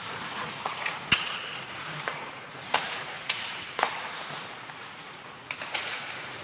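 Ice hockey play in a rink: a series of sharp clacks of sticks on the puck and the puck against ice and boards, the loudest about a second in, over a steady hiss of the arena.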